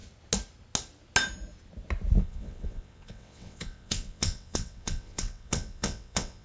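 Ball-peen hammer striking a red-hot steel bar on an anvil, bending it over: four blows in the first second and a half, a pause with softer knocks, then a steady run of blows about three a second, some leaving a faint metallic ring.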